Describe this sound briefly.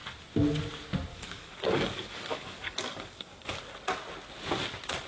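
Dry dead branches creaking and cracking as they are handled.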